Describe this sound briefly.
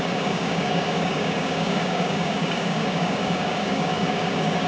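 Power XL air fryer running at 370 °F mid-cook, its fan giving a steady whir with a strong low hum.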